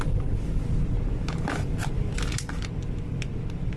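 Scattered light clicks and crinkles of clear plastic takeaway food containers being touched and handled on a shelf, over a low steady background hum.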